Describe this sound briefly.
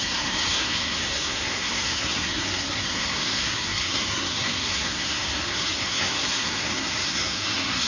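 Helicopter running steadily, its turbine giving a steady high whine over a constant rushing noise.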